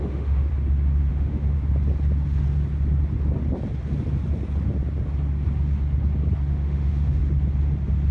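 Wind buffeting the microphone and water splashing and rushing past a moving boat on choppy water, over a steady low drone.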